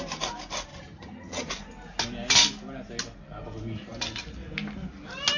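Irregular clatter and clinks of a hacksaw and cut PVC pipe pieces being handled and set down on a tiled floor, with one louder knock about two and a half seconds in.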